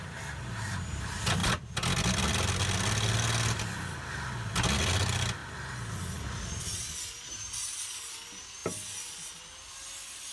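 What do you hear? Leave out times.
Dodge D300's slant-six engine firing on fuel poured into the carburettor: a first burst that fades.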